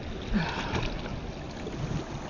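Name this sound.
stream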